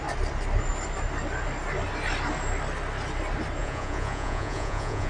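Truck cab noise while driving: a steady low engine and road rumble, with small clicks and rattles scattered through it.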